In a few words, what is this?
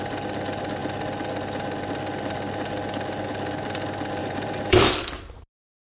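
machine hum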